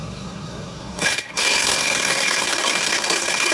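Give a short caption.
Pneumatic impact wrench hammering on the forcing screw of a ball joint press, trying to push the caps out of a rusted-solid driveshaft U-joint. It runs in three long bursts.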